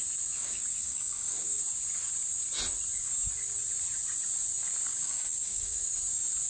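Steady, high-pitched chorus of insects such as crickets, with a few soft footfalls on dry ground.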